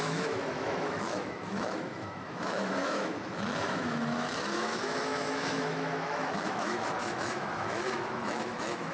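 Grave Digger monster truck's supercharged big-block V8 revving hard over and over, its pitch rising and falling as the truck drives and launches over the dirt jumps.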